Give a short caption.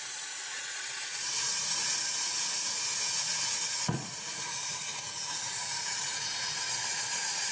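A piece of sodium metal reacting on water in a glass bowl.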